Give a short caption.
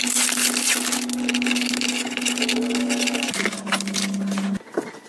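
A plastic spreader scraping and smearing a wet white compound across a floor patch, with a steady hum beneath. After a cut, short metallic clicks and clinks as needle-nose pliers clamped in a vise are handled and their handles and jaws knock together.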